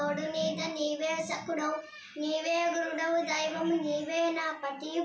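A young girl singing a Telugu devotional verse (padyam) solo, holding long, steady notes with small ornamental turns. She breaks briefly for breath about two seconds in.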